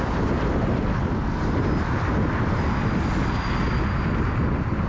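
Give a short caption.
Car driving.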